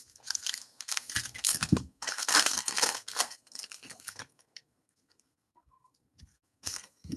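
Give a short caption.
Foil trading-card pack wrapper being torn open and crinkled by gloved hands, in four separate bouts of rustling and tearing with short silences between.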